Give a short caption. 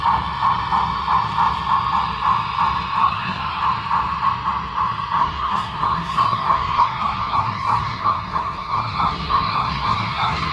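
Sound decoder in a Broadway Limited HO-scale steam locomotive playing steady, rhythmic steam chuffing with hiss as the train runs, from the locomotive's small onboard speaker.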